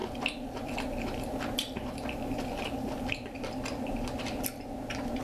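Close-miked eating sounds of a curry seafood boil: wet chewing and squishing with frequent short clicks and cracks from shellfish shells being handled, over a steady low hum.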